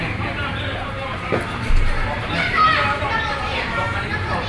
蕃薯村, Shueilin Township - in front of the temple
The plaza in front of the temple, Very many children are playing games, Firecrackers, Motorcycle Sound, Zoom H4n+ Soundman OKM II
Yunlin County, Shuilin Township, 雲151鄉道, 30 January, 22:03